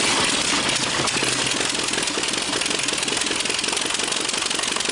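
A small engine running fast with a rapid, even firing beat; it starts suddenly and fades away near the end.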